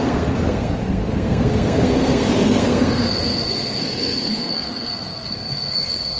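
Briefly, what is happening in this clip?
Passenger coaches of a PKP Intercity train rolling past close by.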